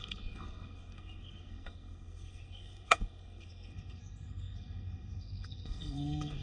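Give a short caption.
Outdoor rural ambience with small birds chirping over a steady low hum.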